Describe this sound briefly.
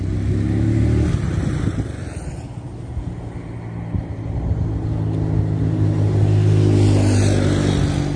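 A motor vehicle engine running close by.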